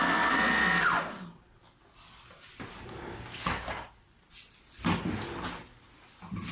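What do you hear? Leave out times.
DEIK cordless stick vacuum cleaner's motor running with a steady whine.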